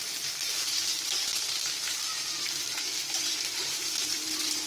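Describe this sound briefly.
Garlic cloves, chopped green chillies and ginger sizzling steadily in a little hot mustard oil in a kadhai, being semi-fried to drive off their moisture and sharpness. A metal spatula stirs them, with frequent clicks and scrapes against the pan.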